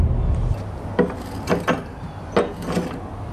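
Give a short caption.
Metal tools being handled: a ratchet and oxygen sensor socket are set onto an oxygen sensor in an exhaust pipe, giving about five separate, irregular sharp clacks.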